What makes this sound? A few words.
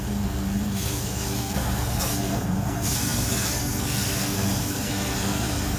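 sizzling meat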